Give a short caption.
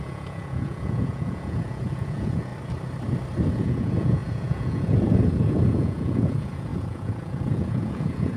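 Car driving along a road, heard through an open side window.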